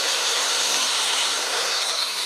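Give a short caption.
Drill spinning a 3M Roloc abrasive wheel against a plastic fuel tank, a steady whine over a rubbing scrape as the tank surface is sanded flat around the inlet check valve opening.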